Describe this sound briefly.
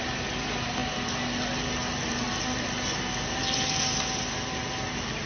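Small portable generator engine running steadily.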